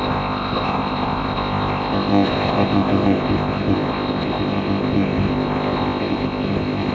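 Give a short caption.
Motor and propeller of a foam RC airplane, recorded by a camera mounted on the plane itself: a loud, steady drone.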